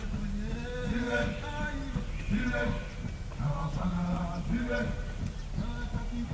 Tusimpe All Souls, Binga, Zimbabwe - soldiers passing… again...
…soldiers passing by Tusimpe Mission in early morning…
6 November